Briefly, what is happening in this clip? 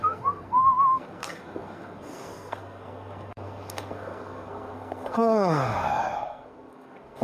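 A person whistling a loose string of short notes, each sliding upward, with knocks in between.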